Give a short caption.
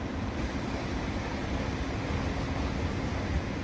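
Steady outdoor city-street noise with a low rumble, in three clips cut together.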